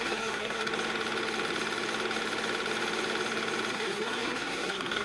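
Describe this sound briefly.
Home-movie film projector running: a loud, steady mechanical whir with a constant pitch and no change throughout.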